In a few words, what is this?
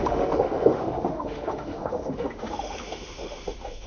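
water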